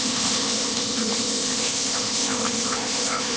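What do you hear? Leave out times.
Onion and tomato masala sizzling in a nonstick pan as it is stirred with a wooden spoon, over a steady low hum.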